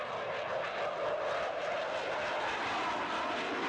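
Jet engines of an F/A-18 Hornet-family fighter running in a steady, loud roar as it flies a slow pass with landing gear and tail hook down, growing slightly louder toward the end.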